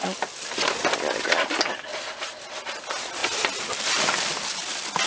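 Rustling and clattering of discarded items being rummaged through and pulled out by hand in a dumpster, with many small knocks and clicks.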